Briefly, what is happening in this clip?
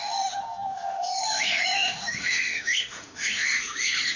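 A flock of cockatiels chirping and squawking without pause, a dense chatter of high calls.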